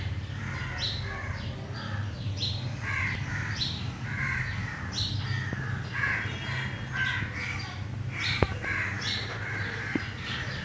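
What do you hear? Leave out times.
Birds calling over and over in many short, overlapping calls, above a steady low hum.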